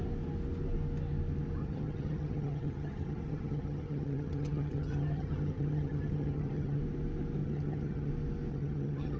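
Cabin noise of a Boeing 787-9 taxiing: a steady low rumble with a constant hum and a steady mid-pitched tone, heard from inside the passenger cabin.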